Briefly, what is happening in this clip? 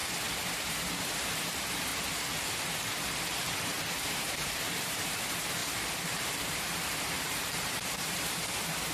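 Steady rain falling: an even, unbroken hiss with a few faint, sharper drop ticks scattered through it.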